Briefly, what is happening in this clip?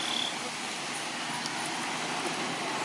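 Steady rushing outdoor background noise.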